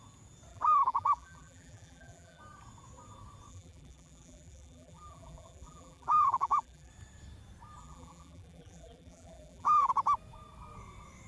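Zebra dove giving three loud, short rolling cooing phrases, each about half a second of quick notes, a few seconds apart. Fainter cooing of other doves carries on between them.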